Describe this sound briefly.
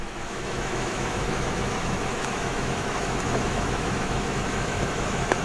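Steady engine rumble from nearby running farm machinery, with a few faint clicks.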